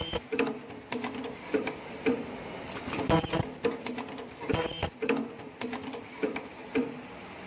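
Ultrasonic mask earloop welding machine working: repeated sharp mechanical clacks and knocks as its welding horn cycles onto the mask, with three brief high-pitched whines from the ultrasonic welding.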